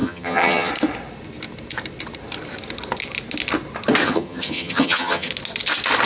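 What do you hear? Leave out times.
Plastic parts of a Transformers Voyager-class Fallen action figure clicking and snapping as it is handled and transformed: irregular small clicks of joints, panels and pegs being moved into place.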